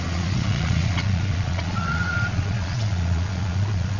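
A baby long-tailed macaque gives one thin, whistle-like cry that rises slightly, lasting about half a second, about two seconds in. A steady low rumble runs underneath.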